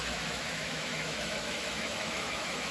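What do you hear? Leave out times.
Model train running on its layout track: a steady motor hum with the rumble of wheels on rail.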